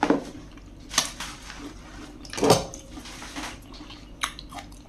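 A few separate clinks and knocks of a plate and eating utensils being handled, roughly one a second, the loudest a little past the middle.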